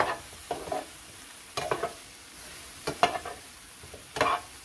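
Cauliflower florets frying in oil in a nonstick pan, with a steady sizzle, while a metal spoon turns them: about five scraping strokes of the spoon against the pan, roughly one a second. The cauliflower is nearly done frying.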